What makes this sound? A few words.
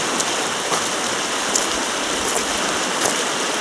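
river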